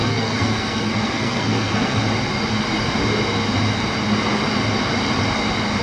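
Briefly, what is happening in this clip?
Grey box wagons of a freight train rolling past at speed.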